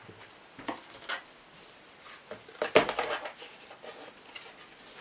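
Cardboard game boards being handled and laid down: a few light taps and slides, with the loudest knock and rustle a little over two and a half seconds in.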